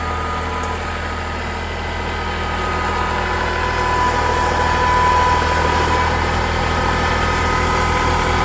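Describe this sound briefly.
Kubota L3901 compact tractor's three-cylinder diesel engine running steadily while the front loader pushes into and lifts a pile of wood chips.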